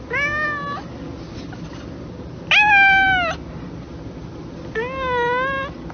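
Domestic cat meowing three times, each call under a second long, the middle one the loudest.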